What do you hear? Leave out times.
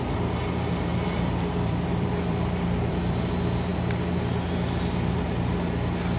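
Steady hum of a rolled-ice-cream cold plate's refrigeration compressor, with scattered light crinkles and taps as plastic snack wrappers and cardboard boxes are handled.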